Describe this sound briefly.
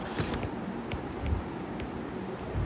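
Low steady background noise with a few faint, light taps of a stylus on a tablet's glass screen during handwriting.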